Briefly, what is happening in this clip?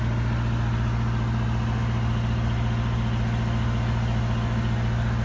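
Kelotok river boat's inboard engine running steadily under way, a loud, unchanging low hum.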